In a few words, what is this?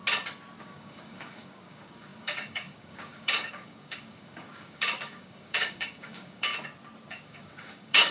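weight machine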